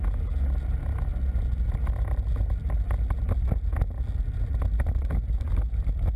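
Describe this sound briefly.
ATV engine running steadily while riding a rough dirt trail: a heavy low rumble with frequent small knocks and rattles from the bumps.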